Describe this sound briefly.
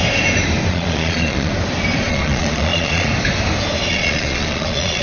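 Canadian Pacific GE AC4400CW locomotive sounding its Nathan K3L three-chime air horn in two blasts as it passes.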